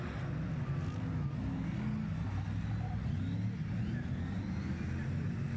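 Several F1 stock cars' V8 engines revving through a bend, their notes rising and falling and overlapping one another.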